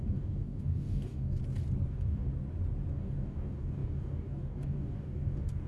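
Car driving, heard from inside the cabin: a steady low rumble of engine and tyre noise on the road, with a few faint light clicks.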